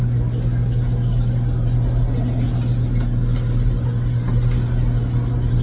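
Grooming shears snipping repeatedly through a schnauzer's facial hair: clusters of light, crisp snips, with one louder click about three and a half seconds in, over a steady low hum.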